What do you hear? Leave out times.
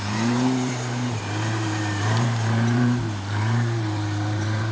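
Off-road buggy engine revving hard as it ploughs through a muddy water-filled ditch.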